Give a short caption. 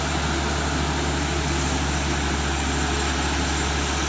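Tata Hitachi tracked excavator's diesel engine running steadily while it digs and lifts soil.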